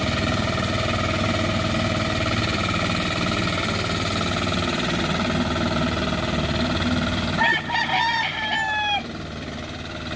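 Hand tractor's small engine running steadily while it drags a pagong (turtle) tiller through very soft paddy mud. Near the end a rooster crows once, about a second and a half long, and the engine then sounds fainter for about a second.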